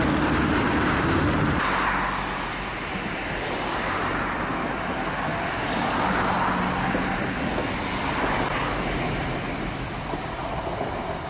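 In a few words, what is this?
traffic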